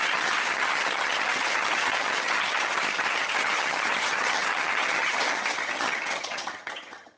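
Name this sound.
applause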